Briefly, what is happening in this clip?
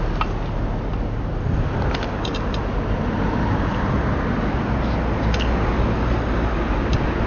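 City street traffic.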